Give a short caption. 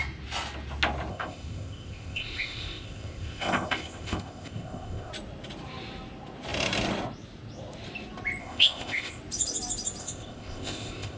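Hand saw cutting through a wooden board in runs of quick back-and-forth strokes.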